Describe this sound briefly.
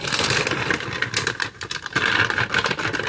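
Frozen mixed vegetables pouring from a bag into a glass casserole dish: a dense rattle of small hard frozen pieces clicking on the glass and on each other.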